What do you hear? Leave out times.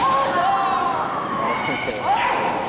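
Kendo fencing: long, gliding kiai shouts from the fencers, mixed with sharp cracks of bamboo shinai strikes and thuds of feet stamping on the wooden floor.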